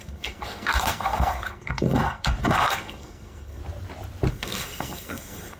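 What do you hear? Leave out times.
A Cane Corso noses and paws at a plastic Nina Ottosson Dog Brick treat puzzle, making irregular clacks and knocks of plastic lids and covers, with the dog panting.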